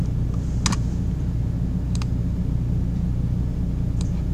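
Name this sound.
keyboard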